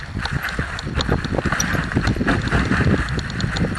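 Mountain bike clattering down a rocky, leaf-strewn singletrack: quick, irregular knocks and rattles as the bike bounces over stones, over a steady noisy rush of the tyres rolling through dry leaves and gravel.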